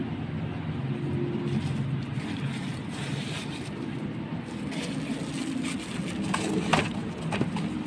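Plastic-wrapped parts and a cardboard box being handled, rustling, with a few sharp clicks about six and a half seconds in, over a steady low hum.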